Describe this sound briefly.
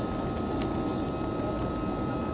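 Steady jet engine and airflow noise heard inside an Airbus A320-family airliner cabin in flight: a constant deep rush with a couple of thin, steady whining tones riding on it.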